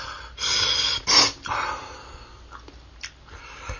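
A man breathing out noisily through mouth and nose, with two strong exhalations about a second in, then softer breathing.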